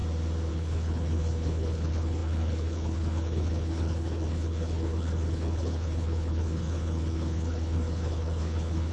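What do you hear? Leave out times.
The Cessna 152's Lycoming O-235 four-cylinder engine and propeller drone steadily in the climb, heard from inside the cockpit. A strong low hum with a few steady higher tones holds at an even level throughout.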